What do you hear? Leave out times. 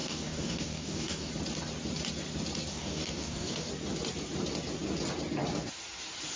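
Dairy milking machinery.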